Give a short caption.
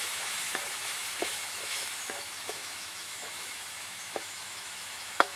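Ginger, chili and tomato sizzling in hot oil in a metal wok over a wood fire, with a wooden spatula scraping and knocking against the wok.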